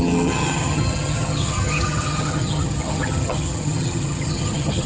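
Rural outdoor ambience with small birds chirping faintly and a steady high whine, opened by a short, low, pitched call lasting about half a second; a single sharp knock about three and a half seconds in.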